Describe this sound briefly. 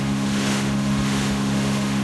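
Outboard motor of a small inflatable boat running steadily at speed, a constant drone over the rush of wind and water.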